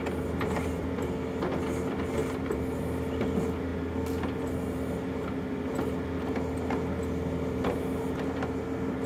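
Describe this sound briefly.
John Deere compact utility tractor's diesel engine running steadily while its backhoe digs, with a steady whine under the engine note.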